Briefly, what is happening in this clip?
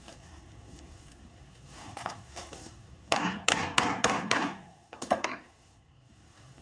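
Metal clinks and knocks as a steel three-jaw chuck is handled and fitted against the flange of a homemade lathe's spindle.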